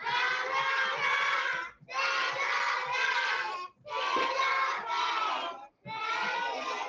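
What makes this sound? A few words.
children chanting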